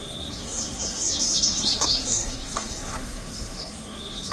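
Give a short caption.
Male Lazuli Bunting singing: two songs, each a quick run of high, sliding notes.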